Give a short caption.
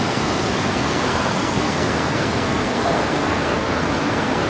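Steady rush of water pouring over a dam spillway and running through the rocky river below, an even hiss with no breaks.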